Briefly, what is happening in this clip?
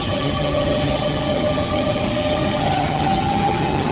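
Electric multiple-unit regional train moving off along a station platform: low rumble of the running gear under the whine of its traction motors.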